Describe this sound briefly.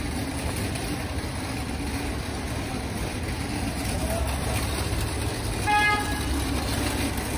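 Street traffic: a steady low rumble of vehicles.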